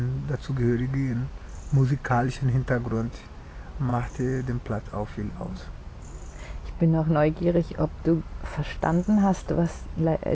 Kurpark Bad Hamm, Hamm, Germany - A romantic place...
Marcos takes us to his favourite place in Hamm… we are in the “Kurpark” of the spa “Bad Hamm”, sitting at a bench at the end of the pond, listening to the sounds around us… the people here, says Marcos are walking quietly and more slowly than elsewhere as if they were at a sacred place… and he adds a story, that once he has listened here at this place to familiar sounds from home…
Marcos führt uns an seinen liebsten Ort in der Stadt… im Kurpark von “Bad Hamm”, am Ende des Teiches… und er erzählt uns, dass er einmal hier ungewöhlichen und bekannten Klängen zugehört hat….